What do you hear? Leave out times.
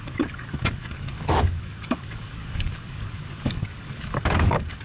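Irregular wooden knocks and short scrapes of timber being handled and fitted while building a wooden shed wall, with three louder bangs.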